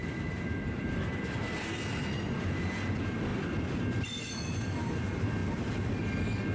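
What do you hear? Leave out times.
Double-stack intermodal freight cars of a CSX train rolling past at a level crossing, wheels squealing on and off in high, shifting tones over the steady rumble of the cars.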